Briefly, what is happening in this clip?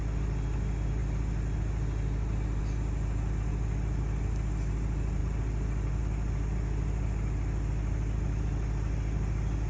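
Steady idling drone of an engine-driven welding machine, holding an even pitch throughout, with a constant high hiss over it while a TIG arc runs on the steel pipe's root pass.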